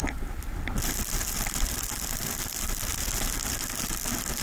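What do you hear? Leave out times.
Skis running fast over snow at about 20 mph: a steady crackling hiss of the bases and edges on the snow, with low wind rumble on the microphone. A few sharp knocks break through.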